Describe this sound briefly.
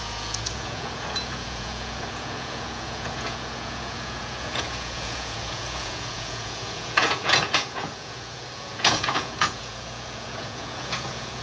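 Hitachi hydraulic excavator's diesel engine running steadily as the machine works.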